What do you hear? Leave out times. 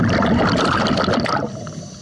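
Scuba diver breathing through a regulator underwater.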